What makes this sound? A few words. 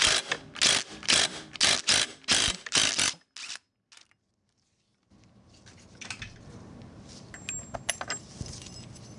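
impact wrench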